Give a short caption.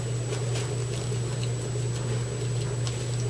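Guinea pigs chewing leafy greens: rapid, irregular small crisp clicks.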